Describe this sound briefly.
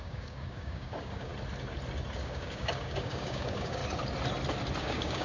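Narrow-gauge steam train running past.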